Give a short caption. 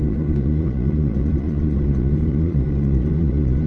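Airliner engine and cabin noise heard from inside the passenger cabin: a steady, continuous low rumble with a hum and faint steady high tones.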